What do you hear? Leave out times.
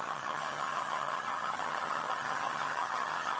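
Model trains running on a model railway layout: a steady mechanical noise from the locomotives' small electric motors and their wheels on the track.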